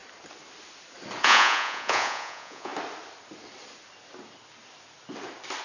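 Footsteps on a bare hardwood floor, echoing in an empty room, at a walking pace. The loudest step is about a second in.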